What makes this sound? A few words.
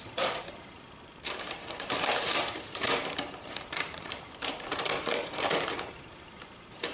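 parchment paper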